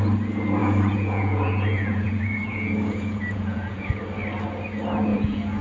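Birds chirping in short, quick rising and falling calls over a steady low hum, with a single sharp click about four seconds in.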